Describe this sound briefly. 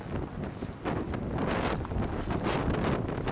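Wind buffeting the camera microphone.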